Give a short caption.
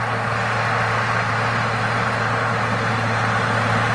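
Tractor engine running steadily under load while pulling a strip-till cultivator, with a low, even hum that grows gradually louder as the tractor draws nearer.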